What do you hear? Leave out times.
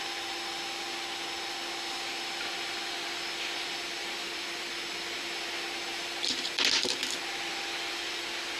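Small scissors snipping nail striping tape.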